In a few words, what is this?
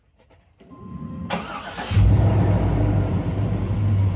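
car engine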